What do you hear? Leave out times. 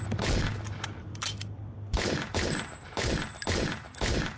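A rapid, uneven series of about a dozen sharp bangs or impacts, with a brief high ring after the first few.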